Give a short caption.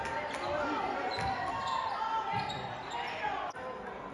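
Basketball game in a large gym: spectators and players calling out over one another, with a basketball bouncing on the hardwood court now and then.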